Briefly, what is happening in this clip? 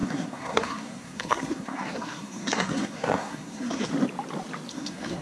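Footsteps on a wet, sandy creek bank.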